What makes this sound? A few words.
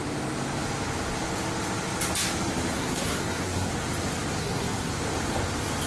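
diesel railcar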